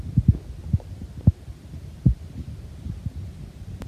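Soft, irregular low thumps, about five in four seconds, over a faint low rumble: handling noise from a handheld camera being moved about close to a plastic lizard enclosure.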